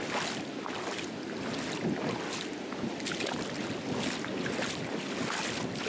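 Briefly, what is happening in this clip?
Shallow seawater splashing and sloshing around wading feet, in many irregular short splashes, over a steady rush of surf breaking on the reef.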